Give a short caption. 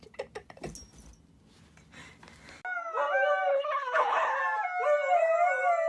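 Dogs howling together in long, wavering howls, several pitches overlapping.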